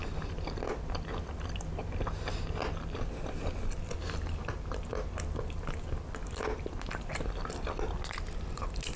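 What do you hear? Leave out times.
Close-miked chewing and biting while eating chicken and rice: irregular wet smacks and clicks.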